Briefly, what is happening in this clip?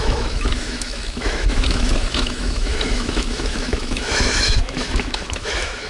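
Niner Jet 9 RDO full-suspension mountain bike ridden over a dirt singletrack, with tyre rumble, wind on the microphone and scattered knocks and rattles from the bike over bumps.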